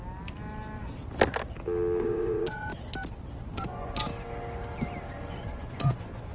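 Telephone handset picked up with a click, a dial tone for under a second, then a series of short touch-tone beeps as a phone number is keyed in.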